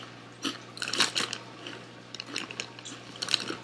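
A person chewing baked Flamin' Hot Cheetos with the mouth closed, giving crisp crunches in irregular clusters.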